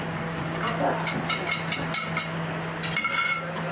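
Metal clinking and knocking of cooking pots and skewers being handled on a charcoal grill: a quick run of sharp, ringing clinks, then one more clink near the end, over a steady low hum.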